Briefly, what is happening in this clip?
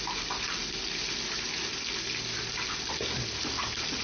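Pieces of traíra fish frying in hot oil.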